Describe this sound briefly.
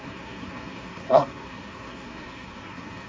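Steady low hum of a semi truck's diesel engine idling, heard from inside the cab.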